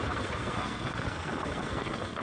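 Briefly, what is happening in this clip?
Steady engine noise of a moving vehicle.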